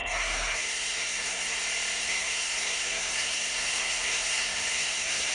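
A small machine running steadily with a rattle.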